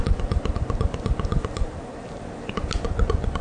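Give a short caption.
Close-miked ASMR mouth sounds: scattered clicks and pops.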